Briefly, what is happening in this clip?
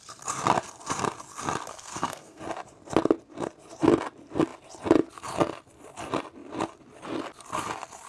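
A person biting and crunching mouthfuls of crushed ice chunks, close to a clip-on microphone.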